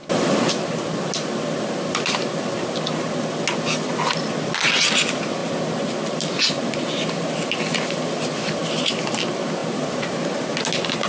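Heat-shrink wrap being slit with a hobby knife and peeled off a brushless speed controller (ESC): scattered small clicks, scratches and plastic crinkles, loudest in a short cluster about four and a half seconds in. A steady hiss comes in under half a second in and runs underneath.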